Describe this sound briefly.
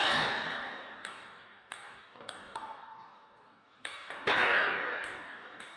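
Table tennis rallies.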